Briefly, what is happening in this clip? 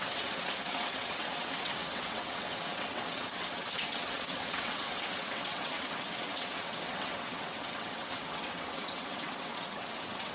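Kakara pitha, semolina cakes with coconut filling, sizzling as they deep-fry in hot oil in a steel kadai: a steady hiss full of small crackles and pops.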